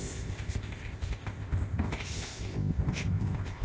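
A MAZ 103T trolleybus's electric traction motor starts to whine, rising in pitch near the end as the vehicle begins to pull away from the stop, over steady street rumble. A short hiss comes about two seconds in.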